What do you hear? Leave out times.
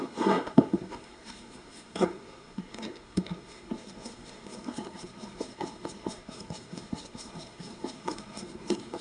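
Flat-blade screwdriver turning the small screws that hold down the top assembly of a Villiers S10 carburettor: scattered light clicks and metal-on-metal scraping, with a handful of sharper knocks as the tool and the carb body shift.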